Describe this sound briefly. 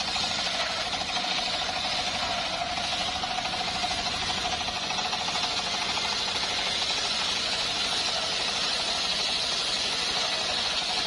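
Homemade circular sawmill running, its engine-driven circular blade ripping through sengon (albizia) timber, a loud steady mechanical din.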